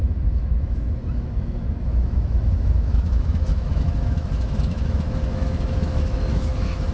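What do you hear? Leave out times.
BNSF freight train passing close beneath, led by diesel locomotives: a deep, loud engine rumble.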